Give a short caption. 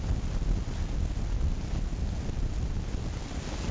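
Steady wind and road noise of a car driving at highway speed, heard from inside the car, with a heavy low rumble.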